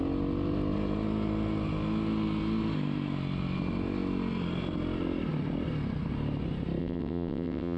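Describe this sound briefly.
Beta 390 RR-S single-cylinder four-stroke dirt bike engine being ridden, its pitch climbing as the throttle opens and dropping back several times as the rider accelerates and backs off.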